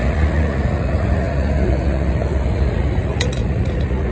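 Steady low rumbling background noise, with a brief click about three and a half seconds in.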